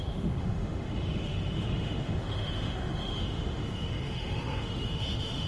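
Steady outdoor rumble of wind and distant city traffic, with thin, high chirping tones coming and going.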